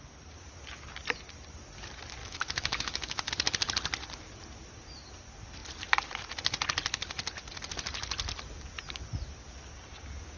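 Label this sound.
bird bathing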